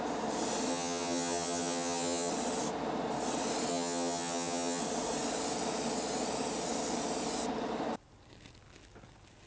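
Spray booth extractor fan running with a steady hum while paint is sprayed onto a model car body in hissing passes, with a brief pause about two and a half seconds in. The spraying stops shortly before the fan cuts off, about seven and a half seconds in.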